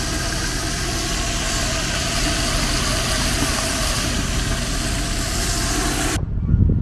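Water from a hose rushing into a boat's deck fill fitting: a steady, loud hissing rush that cuts off abruptly about six seconds in.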